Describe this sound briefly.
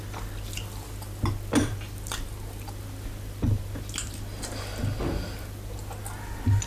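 Close-up eating sounds: fingers mixing and scooping rice on a steel plate and tearing potato paratha, with wet chewing and lip smacks.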